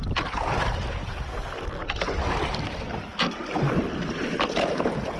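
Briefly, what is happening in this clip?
Kayak paddle strokes.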